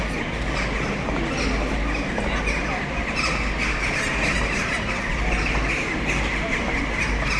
Place de l'Hôtel de ville, Aix-en-Provence - evening ambience, jackdaws
buzz and hum of people sitting outside bars at Place de l'Hôtel de ville, Aix-en-Provence. a big bunch of excited jackdaws in the trees.
(PCM D50, EM172)